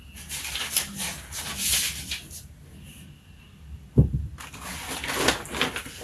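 A sheet of brown paper being handled, rustling and crinkling in two stretches, with a single dull thump about three and a half seconds in.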